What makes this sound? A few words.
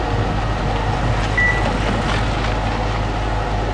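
background noise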